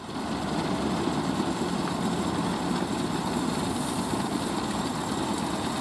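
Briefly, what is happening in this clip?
Scania R440 tipper truck's 13-litre six-cylinder diesel running as the loaded truck drives over the quarry yard.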